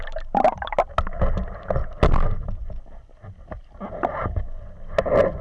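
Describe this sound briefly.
Seawater sloshing and splashing around an action camera in a waterproof housing at the surface, with scattered knocks and clicks against the housing.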